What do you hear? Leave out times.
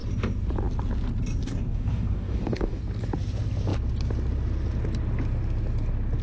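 A fishing boat's engine running steadily, a constant low drone, with scattered clicks and knocks of footsteps and handling on the steel deck.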